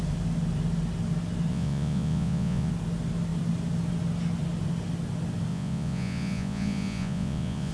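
Steady low background hum. Two short buzzy high-pitched chirps come close together about six seconds in.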